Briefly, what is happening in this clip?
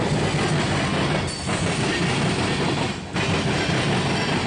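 A passing CSX freight train.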